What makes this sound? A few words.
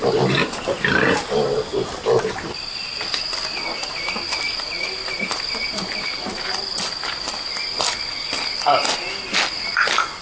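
pig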